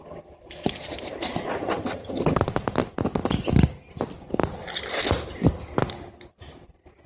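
A kitten's paws scuffing and scratching on a gritty concrete floor, with many sharp taps, from about a second in until about four seconds in. A few separate sharp taps follow as it bats at a praying mantis.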